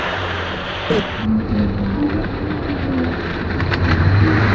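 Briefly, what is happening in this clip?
Radio-controlled speedboat running fast across the river shallows, its motor and hull spray making a steady rushing hiss, with a couple of sharp knocks.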